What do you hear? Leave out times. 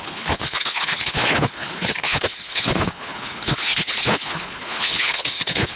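Stick welding of a sheet-steel car floor patch panel: the arc crackles and sizzles loudly in short runs that start and stop again and again as the seam is stitched.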